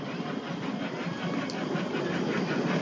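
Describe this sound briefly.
Miniature park train styled as a steam locomotive running past on its narrow-gauge track: a steady hiss with rapid, even clicking that grows louder as it draws near.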